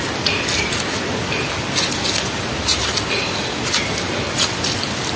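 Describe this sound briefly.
Clear slime mixed with glitter eyeshadow being squeezed, folded and stretched by hand, giving irregular small sticky clicks and pops.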